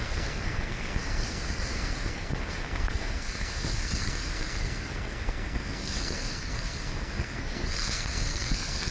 underwater springhead, Utena, Lithuania
underwater springhead in the meadow. dipped my aquarian hydro in it. a lot of sand bruising sounds...
24 March, 16:50